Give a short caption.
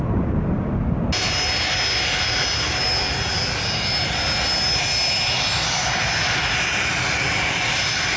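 Jet airliner engines: a heavy rumble with a whine that slowly falls in pitch as the aircraft passes and moves away.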